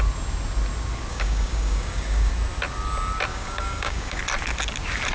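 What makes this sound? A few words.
model airplane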